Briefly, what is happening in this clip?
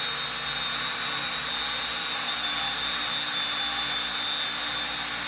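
Cordless drill running steadily under load, boring a mortise into a wooden chair leg with its bit on a long extension through a drilling guide; a steady high whine rides over the motor.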